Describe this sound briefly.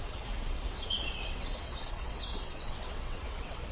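Rainforest ambience.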